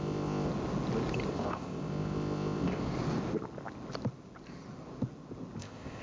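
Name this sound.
camera handling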